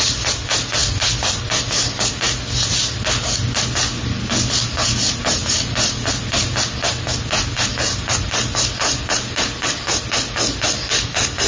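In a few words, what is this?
oil pastel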